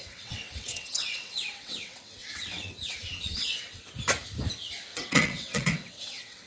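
Small birds chirping, a run of quick downward-sweeping calls, over a few sharp knocks of steel pots and bowls being handled and set down, with low rumbles of wind on the microphone.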